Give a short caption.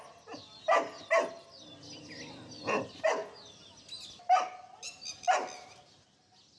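Golden retriever puppy barking at a peacock perched on the wall above it: about ten short, sharp barks in an irregular run.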